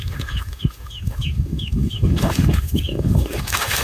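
A hooked roncadera thrashing and splashing at the surface as it is reeled in to the bank, the loudest splashing about two and a half seconds in and again near the end. Wind rumbles on the microphone throughout, and a high chirp repeats about three times a second.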